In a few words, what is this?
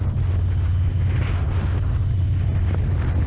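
motorcycle engine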